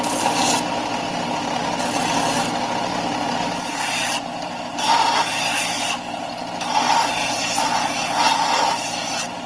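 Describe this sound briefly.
Bench belt sander running steadily, with a wooden wok handle pressed against the moving belt in repeated passes.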